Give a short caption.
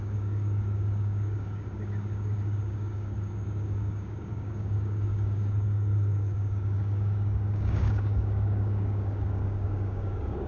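Airliner engines heard from inside the cabin during landing.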